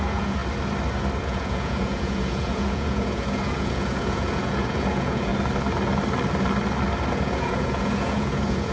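Helicopter on the ground with its engine and rotor running, a steady unbroken hum.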